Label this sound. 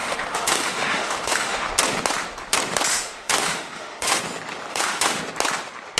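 rifle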